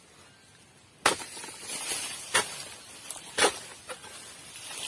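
A dodos (pole-mounted chisel blade) striking and cutting oil palm frond stalks: a sharp hit about a second in, then several more at roughly one-second intervals, with rustling and swishing as the cut palm fronds fall.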